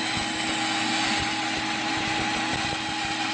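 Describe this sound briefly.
Bandsaw running and cutting around the edge of a wooden bowl blank as the blank turns on a circle-cutting jig's pivot pin.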